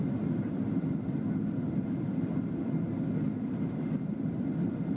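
Steady, deep cabin drone of a Boeing 737 airliner taxiing, its jet engines and airflow heard from inside the passenger cabin.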